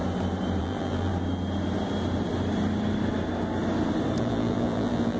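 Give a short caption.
NJ Transit diesel-hauled commuter train pulling out and rolling past.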